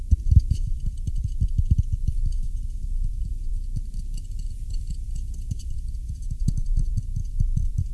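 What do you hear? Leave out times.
Wooden taiko drumsticks (bachi) rubbed and rolled against a plush toy's fur, giving soft, irregular low scuffing and muffled knocks.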